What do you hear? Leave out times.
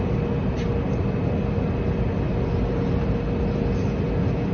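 Steady low outdoor rumble with a constant hum running through it and a few faint clicks.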